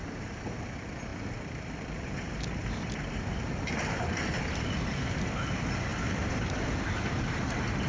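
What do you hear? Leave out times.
Steel-framed vintage articulated tram running on its rails, the wheel and track noise swelling as it approaches, with road traffic behind.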